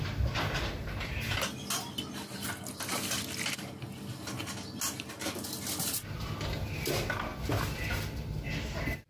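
Brewed tea poured from a glass kettle through a stainless-steel mesh strainer into a cup, with splashing liquid and small clicks for a few seconds, followed by a couple of sharp taps.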